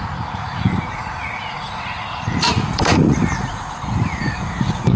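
An arrow from a recurve bow hisses in and strikes the archery target with a sharp thud about three seconds in.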